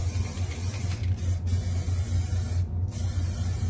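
Aerosol spray-paint can hissing in four bursts, with short breaks between them, as paint is sprayed on.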